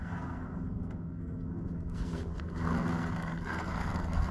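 Steady low hum of a small motor, with a rougher rushing noise of wind and water that grows louder about two seconds in, and a few light ticks.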